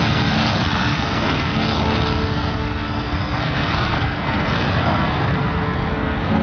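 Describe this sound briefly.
F-16 fighter jet taking off in afterburner: loud, continuous jet engine noise with steady low hums in it.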